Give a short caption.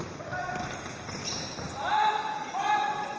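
Basketball dribbled on a hardwood gym floor, with players calling out to each other several times.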